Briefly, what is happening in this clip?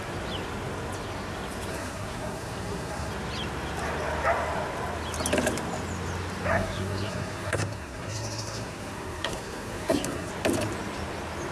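Eurasian magpie pecking at a wooden bird feeder.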